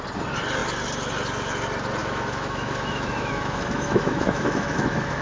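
Tuk-tuk (auto rickshaw) engine running steadily as it drives along, heard from inside the open cab.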